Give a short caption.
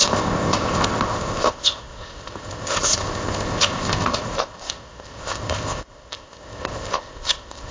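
A tennis racket hitting a ball in a groundstroke rally.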